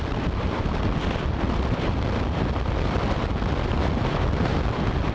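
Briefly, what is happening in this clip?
Strong wind buffeting on the microphone of a camera on a vehicle moving at highway speed, over steady road and tyre noise, with a few faint knocks from the road.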